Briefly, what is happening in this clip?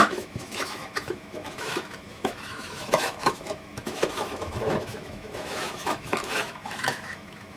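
Cardboard CPU retail box being handled and opened by gloved hands: scattered taps and clicks, a utility knife slicing the box seal, and flaps and the inner tray scraping and rustling.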